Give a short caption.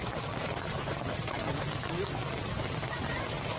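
Steady outdoor hiss with faint scattered patter, like light rain on wet ground.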